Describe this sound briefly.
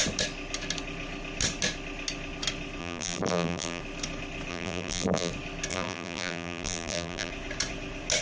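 Torque wrench and ratchet clicking on crankshaft main bearing cap bolts, with metal clinks of the socket on the bolts. The clicks come irregularly, often in pairs, as the bolts are tightened to about 30 lb-ft.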